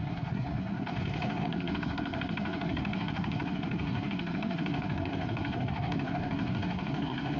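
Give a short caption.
Kubota RT120 single-cylinder diesel engine on a two-wheel walking tractor, running steadily under load with the tractor stuck in mud.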